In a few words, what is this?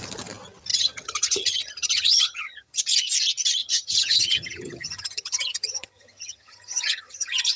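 budgerigar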